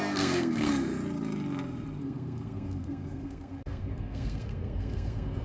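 Corvette V8 coming down off high revs at the end of a tire burnout: the engine note falls steadily over two or three seconds as the throttle is released. It then settles into a low, steady rumble.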